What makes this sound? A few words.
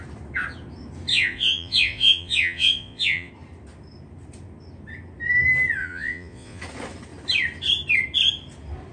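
songbird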